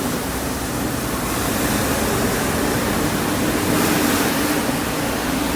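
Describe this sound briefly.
RWM78 automatic carpet washing machine running: a steady hiss over a low, even hum.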